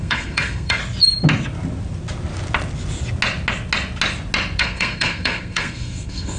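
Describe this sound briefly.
Chalk writing on a blackboard.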